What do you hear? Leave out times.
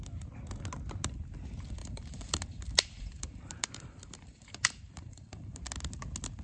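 Wood fire of dry twigs and sticks crackling, with irregular sharp snaps and pops over a low rumble of flame.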